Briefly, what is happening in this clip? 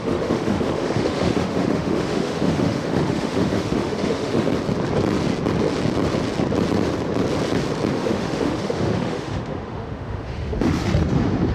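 Fireworks display: aerial shells going off in quick succession.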